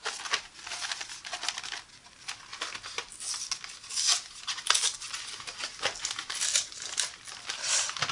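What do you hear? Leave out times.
Plastic blister pack with a cardboard backing, holding Zebra Z-Grip ballpoint pens, handled and turned over, giving scattered crinkles and taps.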